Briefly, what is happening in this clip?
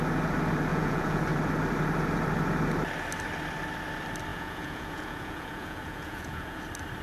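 Emergency vehicle's engine idling steadily close by, a loud, even, low hum.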